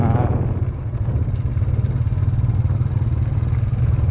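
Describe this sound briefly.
Small step-through motorcycle's engine running steadily while being ridden.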